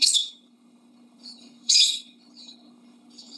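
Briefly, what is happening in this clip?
Pet lovebirds chirping.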